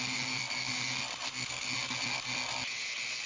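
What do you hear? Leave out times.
Electric angle grinder with a sanding disc on a foam backing pad, grinding old gel coat and fiberglass off a boat hull: a steady motor whine over a gritty hiss.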